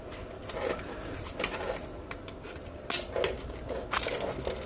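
Handling noise from a radio's circuit board and metal chassis being lifted and turned in gloved hands: scattered light clicks, taps and rubbing, with one sharper click about three seconds in.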